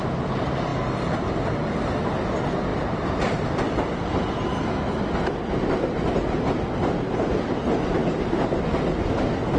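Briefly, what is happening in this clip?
R188 subway cars of a 7 train running over the elevated steel track and along the platform, a steady rumble with wheels clacking over the rail joints.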